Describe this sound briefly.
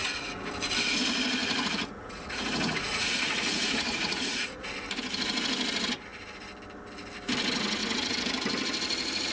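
Parting tool cutting a groove into a spinning wooden blank on a wood lathe to part off a box lid: a steady rasping scrape of tool on wood that drops away briefly several times and picks up again.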